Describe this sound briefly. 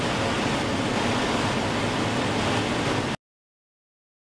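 Steady roar of wind and tyres heard inside a hypercar at close to 400 km/h.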